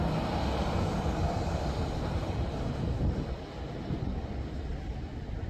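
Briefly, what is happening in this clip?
Airbus A320-family twin-jet airliner taking off.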